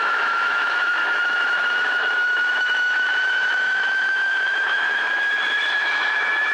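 Loud high-pitched whine from the H3 rocket's launch pad just after an aborted launch, its pitch climbing slowly and steadily, over a steady hiss.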